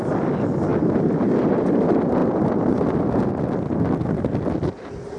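Wind buffeting the microphone on an open boat deck: a steady, dense rushing noise, dipping briefly about four and a half seconds in.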